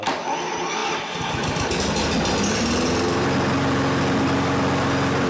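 Single-cylinder Briggs & Stratton engine of a Toro 21464 push mower catching and starting, settling into a steady run about halfway in, then winding down near the end as it shuts off.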